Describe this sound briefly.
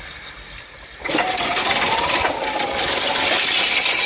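Level-crossing barrier drive running as the booms lift after a train has passed.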